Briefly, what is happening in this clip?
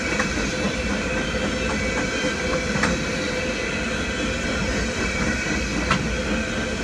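Empty flatcars rolling past on the rails, with occasional sharp clicks of wheels over the track.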